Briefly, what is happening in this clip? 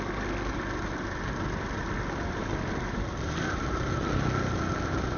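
Motorcycle engine running at a steady cruise while riding, with steady road noise.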